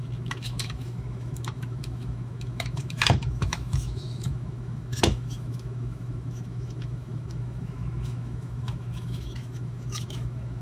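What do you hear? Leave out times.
Scattered light clicks and taps of hard plastic goggle housing parts being handled and fitted, a few sharper knocks among them, over a steady low hum.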